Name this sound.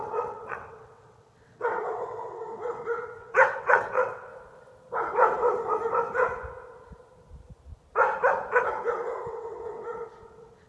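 dog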